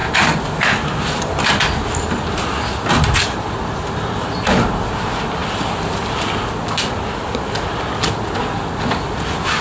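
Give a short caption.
Irregular clicks and knocks of a trim panel being handled and fitted onto a steel entry door.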